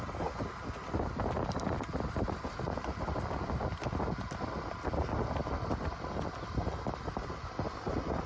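Wind buffeting the microphone in a loud, uneven rumble, over the running noise of the vehicle carrying the camera along a dirt track.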